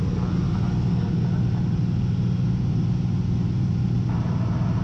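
Cessna T210 Turbo Centurion's turbocharged six-cylinder engine and propeller droning steadily in flight, heard from inside the cockpit.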